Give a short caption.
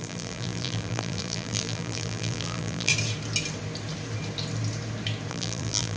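A little oil frying in a steel wok, with scattered light crackles, pops and clicks as the last pieces of fried taro are scooped out with a slotted metal ladle. A steady low hum runs underneath.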